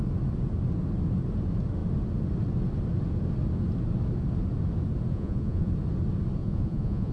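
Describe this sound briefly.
Steady low drone inside the cabin of a BMW 750d xDrive cruising at motorway speed, with road and tyre noise and the hum of its quad-turbo straight-six diesel. It holds an even level throughout.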